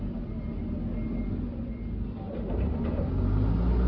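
Forklift engine running steadily, growing louder about three seconds in.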